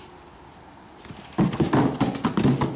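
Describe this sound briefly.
A front door opening.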